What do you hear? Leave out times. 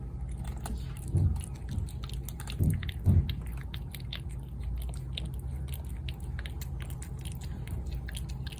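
A cat chewing wet cat food chunks off a plate close to the microphone: a rapid, uneven run of small wet clicks and smacks.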